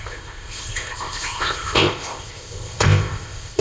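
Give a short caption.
Steel kitchenware clattering: a spoon and steel containers knock and clink against a steel kadhai in scattered single strikes.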